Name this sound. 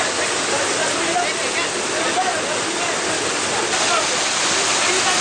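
waterfall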